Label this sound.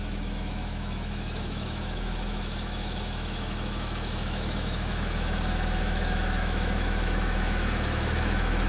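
tractor engine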